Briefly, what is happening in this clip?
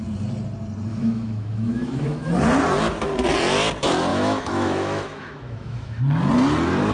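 Dodge Hellcat's supercharged V8 revving hard and accelerating away.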